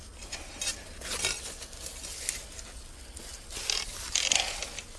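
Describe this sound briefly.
Grass and brush rustling and scraping in irregular short bursts as gloved hands and a trap chain are worked through the vegetation.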